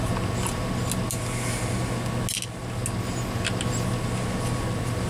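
Light clicks and taps from a 2.5-inch laptop hard drive in its metal mounting caddy being handled, with one sharper click a little under two and a half seconds in. A steady low hum runs underneath.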